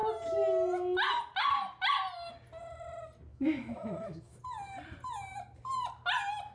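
A 7½-week-old Greater Swiss Mountain Dog puppy whining and yelping in quick, high cries, some drawn out into falling howls, with a lower falling cry about halfway through: the puppy's frustration at not daring to go down the stairs.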